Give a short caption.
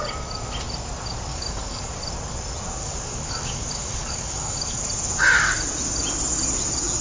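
Harsh crow caws in short runs.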